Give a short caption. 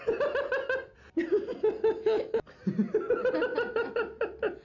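Several people laughing hard in high-pitched, pulsing bursts.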